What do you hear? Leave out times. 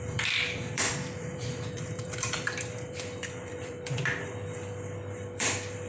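Eggs being cracked into a glass bowl: scattered, irregular sharp taps and clicks of shell on glass and counter.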